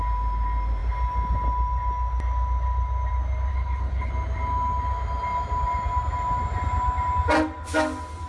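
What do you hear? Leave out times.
VIA Rail F40PH-2 diesel locomotive, its EMD V16 two-stroke engine rumbling deep as it pulls away and passes, with a whine that rises slowly in pitch as it works.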